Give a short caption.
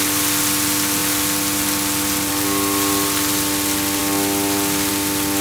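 Loudspeaker-driven Chladni plate buzzing at a steady 99 Hz tone with many overtones, under a loud steady hiss of grains bouncing on the vibrating metal plate.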